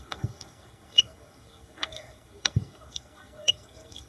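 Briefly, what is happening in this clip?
Scattered light clicks and taps from handling an ElektroPhysik MiniTest 725 coating thickness gauge.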